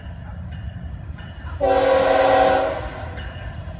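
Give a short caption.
GE ES44C4 diesel locomotives approaching and passing a grade crossing, the engine rumble growing steadily louder. The air horn sounds for the crossing: a long blast, a short one.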